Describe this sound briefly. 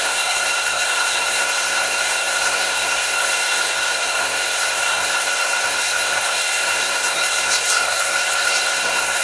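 Machinery running with a steady, unchanging whine made of many fixed tones, with a few faint clicks over it.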